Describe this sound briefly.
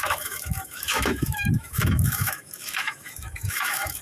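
Water dripping and splashing irregularly as a wet gill net is hauled hand over hand into a small boat.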